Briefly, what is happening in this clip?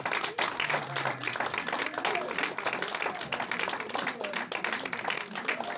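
Audience applauding after a story, a dense, steady patter of many hands clapping.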